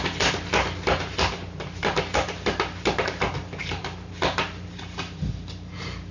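Tarot cards being shuffled by hand: a run of soft, quick card slaps and flicks, about three a second at first and thinning out toward the end, over a faint steady hum.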